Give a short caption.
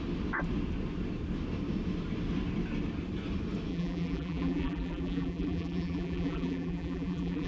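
Freight train of piggyback trailers on flatcars rolling past, a steady low rumble of wheels on rail.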